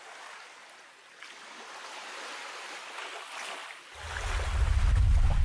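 Steady rushing noise of wind and surf. About four seconds in it swells into a loud, deep buffeting rumble, which fades out near the end.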